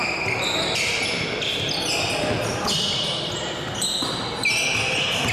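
Basketball game in a gym: the ball bouncing on the court amid crowd and player voices, with short high-pitched squeals starting and stopping every half second or so.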